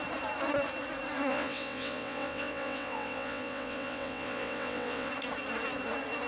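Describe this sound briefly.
Flying insects buzzing steadily in a low wavering hum, with a few sharp knocks.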